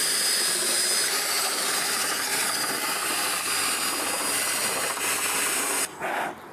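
Cordless drill running with a twist bit, enlarging tight bolt holes in a car's sheet-metal hood: a steady motor whine with the bit cutting metal. It stops about six seconds in.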